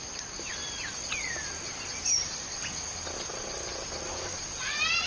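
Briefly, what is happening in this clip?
A steady high-pitched insect drone runs under scattered short, thin bird chirps and whistles, a few at a time.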